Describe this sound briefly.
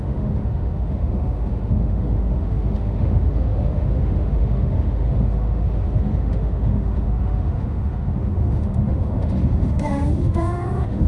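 Steady low rumble of a moving road vehicle, heard from inside the cabin through a phone's microphone.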